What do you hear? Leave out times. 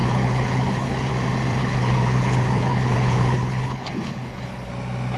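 Diesel engines of a farm tractor and a backhoe loader running steadily with a deep hum.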